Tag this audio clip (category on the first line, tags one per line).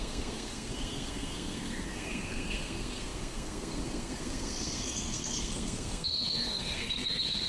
Soundscapes > Nature
modified-soundscape
raspberry-pi